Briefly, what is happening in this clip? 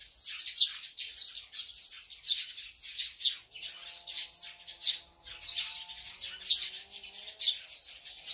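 A group of small songbirds chirping rapidly and without a break.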